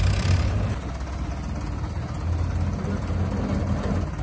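Tractor diesel engine running while towing a stuck bus by cable, its low hum swelling and easing. A short hiss sounds right at the start.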